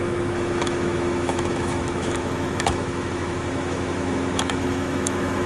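Steady low room hum carrying two faint level tones. It is broken by a few sharp clicks: a loud one about three seconds in, a quick pair near five seconds, and a softer one just after.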